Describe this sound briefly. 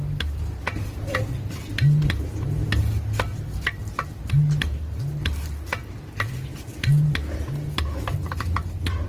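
A small knife scraping and cutting the peel off green cooking bananas: a steady stream of small, irregular clicks and scrapes, over a low, intermittent rumble.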